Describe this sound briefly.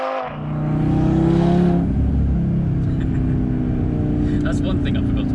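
Stage 3 tuned Audi RS3 saloon's turbocharged five-cylinder engine accelerating hard, rising in pitch and dropping sharply at each upshift. It is heard from inside the cabin.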